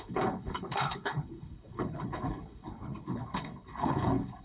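A series of irregular knocks and clunks, the loudest about a second in and again near the end, from gear being handled on a small boat.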